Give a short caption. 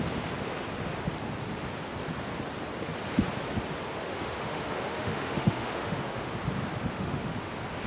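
Rough surf and strong wind make a steady rushing noise. Wind gusts buffet the microphone in a few short low thumps.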